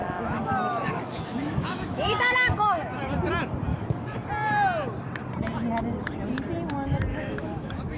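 Raised voices of players and spectators shouting across a soccer field, loudest in a high-pitched shout about two seconds in, with a few sharp taps in the second half.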